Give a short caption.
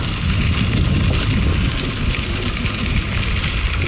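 Bicycle tyres rolling over a gravel trail: a steady, gritty noise made of many small ticks, with wind rumbling on the microphone.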